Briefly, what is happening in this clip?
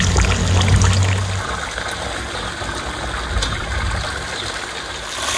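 Marinated rabbit pieces sizzling in hot oil in a cast-iron kazan over a wood fire.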